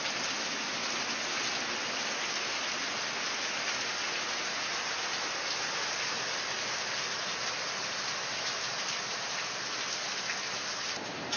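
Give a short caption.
Heavy rain falling steadily, an even hiss of downpour on lawns and pavement.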